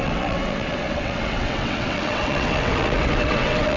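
Tourist road train (a small tractor unit pulling open passenger carriages) driving up and approaching close, its motor running with a faint steady whine over road noise.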